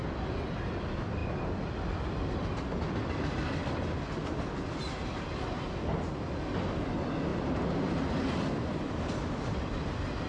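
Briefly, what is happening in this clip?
Freight train cars rolling steadily past on the rails, a loud continuous rumble of steel wheels on track.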